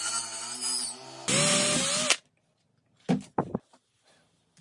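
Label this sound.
power tool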